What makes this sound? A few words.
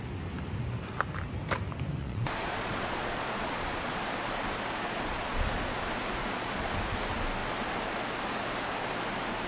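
stream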